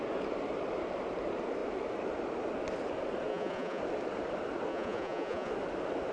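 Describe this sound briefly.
Steady rush of flowing river current.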